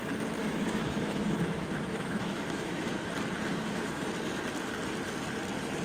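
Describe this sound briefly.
OO gauge model goods train running past.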